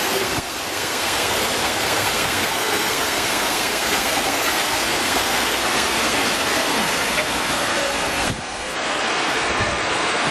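Waterfall pouring, a steady rush of water that dips briefly about eight seconds in.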